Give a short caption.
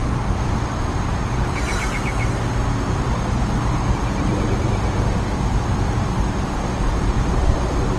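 Steady low outdoor rumble like distant traffic.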